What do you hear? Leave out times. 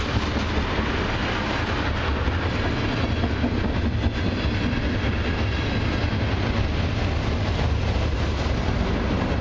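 Freight cars of a long mixed freight train rolling past close by: the loud, steady running noise of steel wheels on the rails, strongest in its low rumble.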